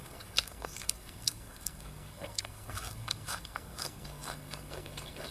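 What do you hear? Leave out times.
A person chewing and biting blanched beef shank close to the microphone, with many sharp wet mouth clicks and smacks scattered throughout, over a low steady hum.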